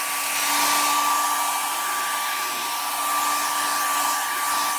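Hand-held hair dryer running on a steady setting: a rush of blown air with a steady motor whine.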